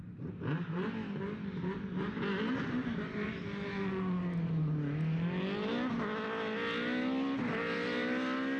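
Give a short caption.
BMW E30 M3 Group A rally cars' S14 2.3-litre straight-four engines at high revs.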